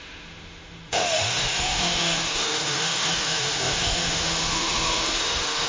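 Stihl chainsaw at high revs cutting into the base of a teak trunk, starting abruptly about a second in. Its pitch wavers up and down as the chain bites, then holds steady. Before it, a low steady hum.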